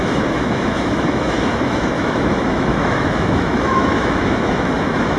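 Freight train of tank wagons rolling past on the rails, a steady rumble mixed with wind noise on the microphone. A brief faint squeal about three and a half seconds in.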